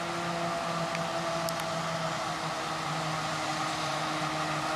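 Claas Jaguar 940 self-propelled forage harvester chopping maize and blowing it into a trailer, with a Massey Ferguson tractor running alongside: a steady machinery drone carrying several steady hum tones, and two faint ticks a little after a second in.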